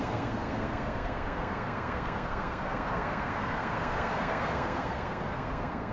Remington, Baltimore, MD, USA - Under I83
Recorded walking on North ave under I83